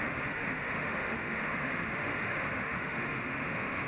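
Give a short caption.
Kawasaki R160B subway car with Siemens propulsion running at a steady speed, heard from inside the car: a steady rumble and rush of wheels on rail.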